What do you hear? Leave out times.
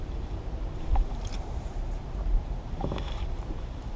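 Baitcasting rod and reel being handled.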